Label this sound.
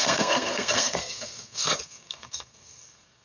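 plastic bag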